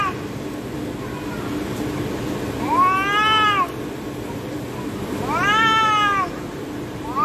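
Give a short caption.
Cats yowling during a fight.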